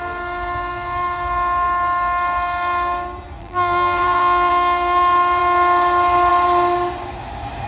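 WAP-7 electric locomotive horn sounding steadily as the express train approaches at speed, with a brief break about three seconds in before a second long blast that stops about six and a half seconds in. Under it, the low rumble of the approaching train grows toward the end.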